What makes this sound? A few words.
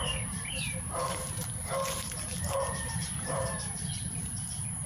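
chicken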